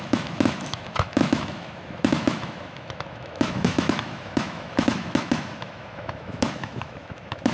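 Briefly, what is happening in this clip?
Fireworks display.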